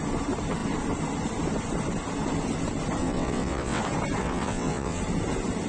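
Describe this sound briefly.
Steady running noise of a moving train heard from on board, with wind rushing over the microphone.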